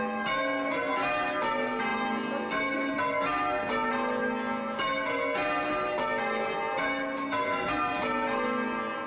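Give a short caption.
Church tower bells change ringing: a ring of bells rung by rope from the ringing chamber beneath them, each bell striking in turn in a steady, continuous round of overlapping chimes.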